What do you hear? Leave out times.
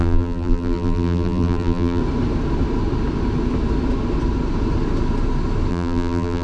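Steady low rumble of heavy diesel trucks, heard from inside a truck cab, as a road train moves past.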